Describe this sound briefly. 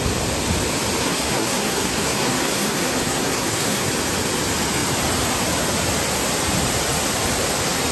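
Water pouring over the rim of a round drop-shaft spillway and falling down the shaft: a loud, steady rush.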